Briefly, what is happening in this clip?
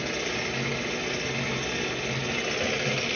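Sewing machine running steadily, a continuous mechanical sound.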